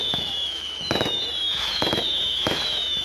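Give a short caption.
Fireworks display: a continuous run of short whistles, each falling in pitch, overlapping one after another, over rapid sharp cracks and bangs.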